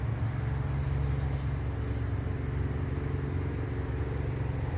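A steady low mechanical hum, an even drone of running motors or machinery with no breaks.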